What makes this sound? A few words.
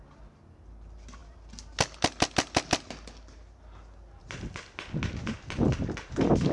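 paintball marker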